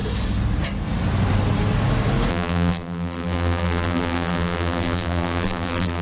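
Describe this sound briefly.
The dump truck's 8.1-litre V8 gasoline engine running steadily at idle.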